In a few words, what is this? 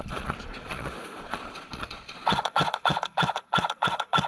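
footsteps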